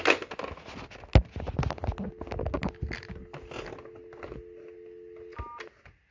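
Handling rustle and clicks with one sharp click about a second in, then a steady two-tone North American dial tone from a Northern Telecom DMS-10 telephone switch. Near the end, touch-tone (DTMF) beeps from the phone's keypad cut off the dial tone, two digits in quick succession.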